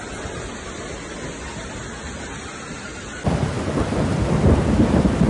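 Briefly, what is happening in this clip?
Heavy rain and pouring runoff water.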